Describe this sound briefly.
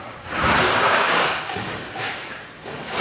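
Wooden planks of a motorcycle shipping frame knocking and scraping on a concrete floor: several sharp wooden knocks with longer scraping and shuffling stretches between them as the boards are set down and the motorcycle is pushed onto them.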